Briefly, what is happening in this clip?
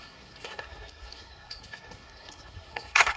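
Scattered metal clinks and clanks from hand work on parts in a car's engine bay, about eight short knocks.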